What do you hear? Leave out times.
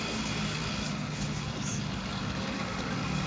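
A steady low hum, like a running appliance.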